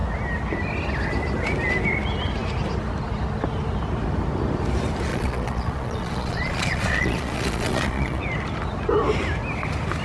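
A goat grazing, tearing and chewing grass with crisp clicks, most of them between about four and a half and seven and a half seconds in, while small birds chirp over a steady outdoor background.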